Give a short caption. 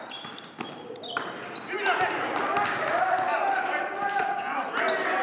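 A basketball bouncing again and again on a gym floor, sharp knocks echoing in a large hall, under indistinct voices of players and spectators.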